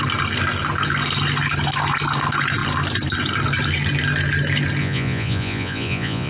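Whey dripping and trickling into a pot of whey from a cloth bundle of freshly curdled chhena being squeezed gently by hand. The patter is busiest for the first few seconds and then thins out.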